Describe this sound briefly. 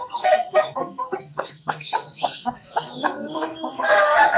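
Chickens clucking in a quick run of short calls.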